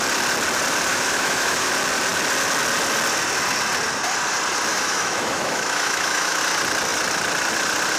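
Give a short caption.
Go-kart engine running under load at lap speed, close up from the driver's seat, its pitch rising and falling as the revs change through the corners.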